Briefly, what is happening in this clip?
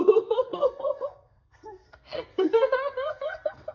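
A toddler laughing in two bouts of rapid giggles, the first coming straight off a held vocal note.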